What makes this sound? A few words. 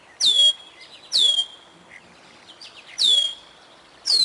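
bald eagle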